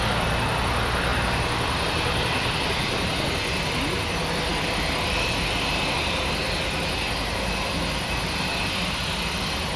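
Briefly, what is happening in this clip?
Airbus A319's two IAE V2500 turbofan engines at taxi idle: a steady whine over a rumble as the airliner taxis.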